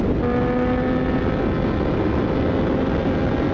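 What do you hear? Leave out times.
Motorcycle engine running under way with a heavy rush of wind and road noise.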